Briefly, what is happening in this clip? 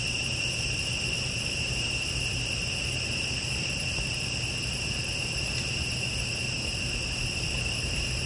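Steady, unbroken high-pitched chorus of forest insects, with a low steady hum underneath.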